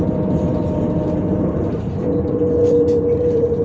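Inside a MAZ-105 articulated city bus on the move: steady engine and road hum with a held whine that shifts about two seconds in, then slowly falls in pitch.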